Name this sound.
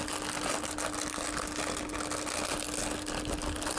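plastic bag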